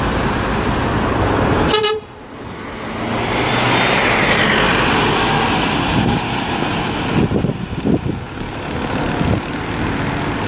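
Street traffic with one short horn toot about two seconds in, then a Scania K 250 UB city bus with a five-cylinder diesel passing close by and pulling away. Its engine and tyre noise swells and then falls in pitch.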